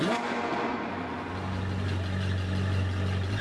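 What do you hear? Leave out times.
Sports-car engine revving.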